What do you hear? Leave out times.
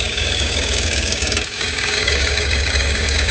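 Wood lathe running while a bowl gouge cuts into a spinning laburnum burl blank: a steady rasping cut over the motor's hum.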